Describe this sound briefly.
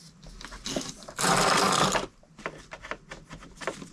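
Plastic vacuum hose and fittings of a Bissell PowerForce upright being handled and fitted back onto the base: scattered clicks and light rustling.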